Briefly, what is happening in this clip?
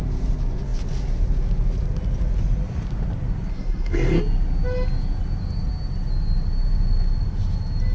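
Road traffic with a steady low rumble throughout.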